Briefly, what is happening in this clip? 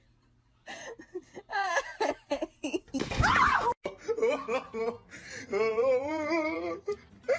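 People laughing in several bursts, with a quiet pause early on.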